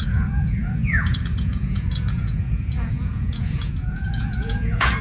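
Birds chirping in the background over a steady low rumble, with short high chirps and a few drawn-out calls.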